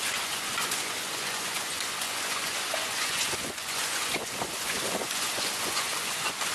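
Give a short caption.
Heavy thunderstorm rain pouring down steadily, with many sharp ticks of drops striking nearby surfaces.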